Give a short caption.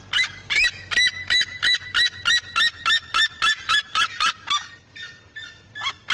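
Red-legged seriema calling.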